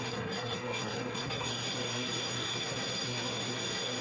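CD6245B metal lathe running with a cast flywheel spinning in the chuck: a steady hum with a high whine. A regular ticking, about four a second, stops about one and a half seconds in.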